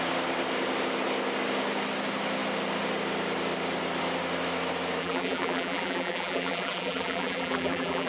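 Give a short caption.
Beechcraft Queen Air's twin piston engines and propellers running steadily in descent, heard inside the cockpit as an even drone with several steady low tones.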